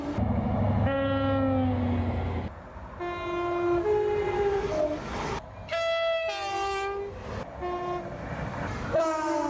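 Passenger trains' two-tone horns sounding one after another, about five times, each a high note and a low note in turn. Under the first, the train rumbles past and the horn's pitch sags.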